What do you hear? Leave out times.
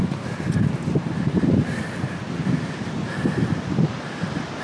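Wind buffeting the phone's microphone in irregular gusts, a low rumbling that comes and goes.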